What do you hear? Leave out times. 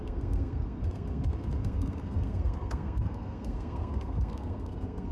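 Fingers typing on a laptop keyboard: quick, irregular key clicks over a low steady rumble.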